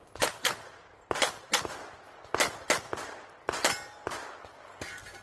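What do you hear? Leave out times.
Pistol fire.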